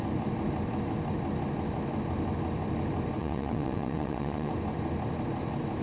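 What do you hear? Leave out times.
Cummins ISL9 diesel engine of a NABI 40-SFW transit bus running steadily, heard from inside the bus, with a few faint ticks and rattles.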